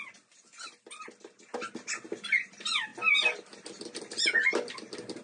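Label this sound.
dog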